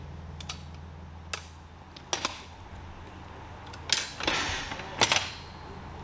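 Diesel locomotive engine running with a steady low hum, with several sharp clicks over it, the loudest about three and a half and five seconds in.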